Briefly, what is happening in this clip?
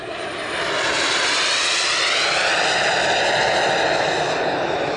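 Turbine engine of a scale model F-104 Starfighter RC jet flying past.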